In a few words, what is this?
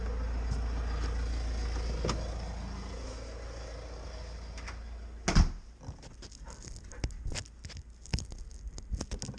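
handling noise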